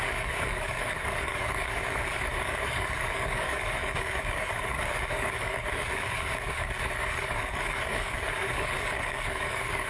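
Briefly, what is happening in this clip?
Motorcycle cruising at steady highway speed, its engine running evenly under a constant rush of wind over the onboard microphone. The sound stays steady, with no gear changes or revving.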